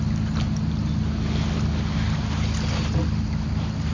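Small lake ripples lapping softly at a sandy shore, with faint little ticks of water, over a steady low hum.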